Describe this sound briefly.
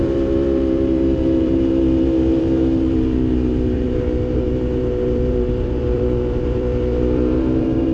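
Aprilia Tuono V4 motorcycle's V4 engine pulling steadily at road speed, heard from the rider's seat over a low wind rush.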